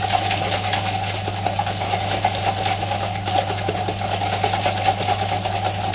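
Milk and a powdered omelette mix being shaken in a closed plastic shaker bottle: a continuous fast sloshing.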